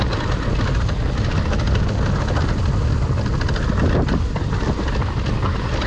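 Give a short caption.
Electric mountain bike descending a rough dirt trail: steady tyre rumble on the dirt with wind buffeting the bike-mounted camera's microphone, and scattered knocks and rattles as the bike hits rocks and bumps.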